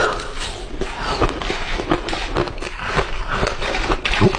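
Close-miked chewing and crunching of frozen fruit and soft shaved ice: an irregular run of crisp crunches, several a second. Near the end a spoon scoops into the shaved ice.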